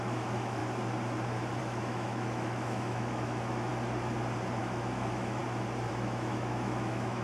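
Steady rush of wind and heavy rain from a derecho windstorm, heard from indoors, with a steady low hum underneath.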